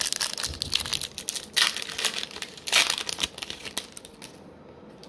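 Foil wrapper of a trading-card pack being torn open and crinkled in the hands, with louder rips about two and three seconds in. It goes quiet shortly before the end.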